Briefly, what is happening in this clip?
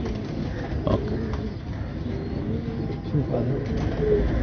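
Domestic pigeons cooing in the background, low repeated calls throughout.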